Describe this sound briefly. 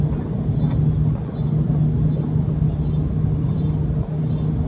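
Steady high-pitched chorus of crickets, unbroken throughout, over a low steady hum, with a few faint clicks.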